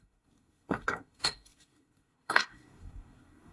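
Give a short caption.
Close-up clicks, taps and scraping of rusty steel rifle parts being handled and worked with a metal tool during disassembly. There are scattered sharp knocks and a couple of quick runs of ticks.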